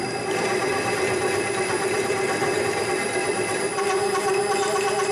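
Benchtop drill press running, its bit drilling down into the end of a copper bar clamped upright: a steady motor hum with the cutting noise of the bit, a little louder from about half a second in.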